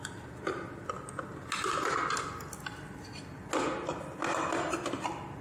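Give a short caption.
Detachable plastic LCD keypad being fitted into the keypad slot of a Fuji FRENIC5000G11 inverter.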